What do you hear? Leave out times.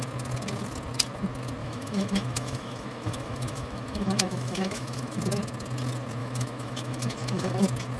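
Scissors snipping through thin cardboard in short, irregular cuts, with crisp clicks and rustling as the sheet is turned.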